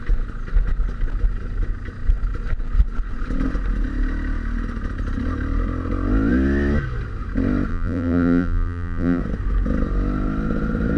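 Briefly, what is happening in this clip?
Off-road motorcycle engine, heard from on board, revving up and down over and over as it rides a rough dirt trail, with clatter from the bumpy ground.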